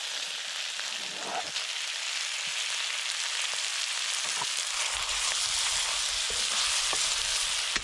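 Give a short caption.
Buffalo-meat curry frying in a pan with a loud, steady sizzle, with light knocks of a utensil in the pan.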